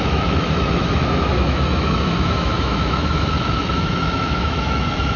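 Kunming Metro Line 5 train arriving at the platform behind glass screen doors: a steady rumble of the train running in, with a steady high whine held throughout.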